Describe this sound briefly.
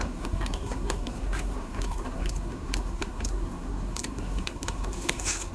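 Close-up eating sounds: a lettuce wrap of grilled meat being bitten into and chewed, with crisp lettuce crunching and many small wet clicks.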